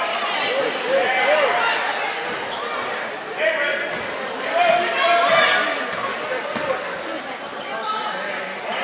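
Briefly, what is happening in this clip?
A basketball bouncing on a hardwood gym floor as it is dribbled, under shouting voices of players, coaches and spectators, echoing in a large gymnasium.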